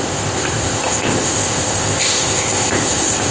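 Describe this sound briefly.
Wooden spatula stirring and tossing instant noodles in a pot.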